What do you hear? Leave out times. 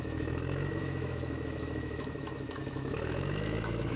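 A motor engine running, its drone swelling and fading several times with rises and falls in pitch, under a few faint clicks.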